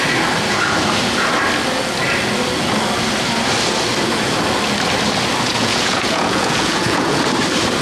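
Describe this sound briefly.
Hurricane wind and rain blowing hard outside, heard from indoors through a window as a steady rushing noise.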